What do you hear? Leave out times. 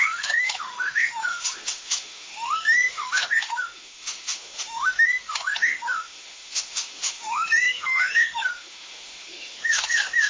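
White-rumped shama (Bornean murai batu) singing: loud, varied whistled phrases with sliding notes and quick trills, broken by short pauses and mixed with sharp clicking 'kretekan' notes.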